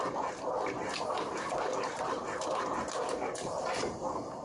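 A utensil stirring thin crêpe batter in a pot, with irregular scraping and light clicks against the pot's sides.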